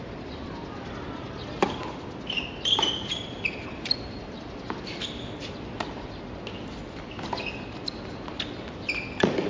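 Tennis rally on a hard court: sharp pops of the ball off rackets and court, irregularly spaced a second or so apart, with short high squeaks in between.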